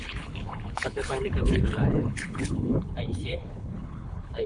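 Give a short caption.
Feet sloshing and squelching through the water and mud of a flooded rice paddy, with people talking in the background.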